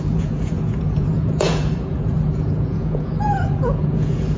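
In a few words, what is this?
monkey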